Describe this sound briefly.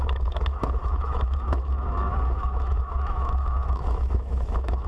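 Yamaha PW-X mid-drive e-bike motor whining under pedal assist as the bike is ridden, mixed with heavy wind rushing over the handlebar-mounted microphone and knobby tyres rolling.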